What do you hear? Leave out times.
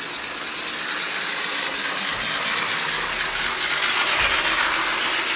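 Electric drill with a core bit grinding through a masonry wall: a steady motor whine and grinding, with two louder, harsher stretches of grinding.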